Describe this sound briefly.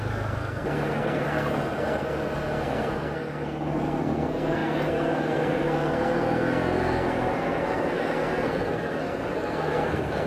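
Quad bike engine running steadily as it is ridden along a road, its pitch shifting a few times with the throttle.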